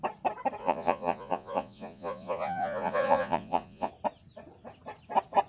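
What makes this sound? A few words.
rooster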